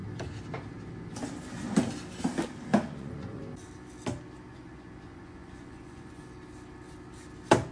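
Kitchen knife and mango pieces knocking on a wooden cutting board while a mango is peeled and sliced: a few light knocks about two to three seconds in, another just after four seconds, and one sharper knock near the end.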